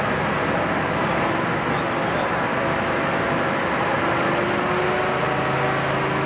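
Steady drone of idling fire engines and their pumps running. About four and a half seconds in, a low steady hum with a higher tone above it comes in on top.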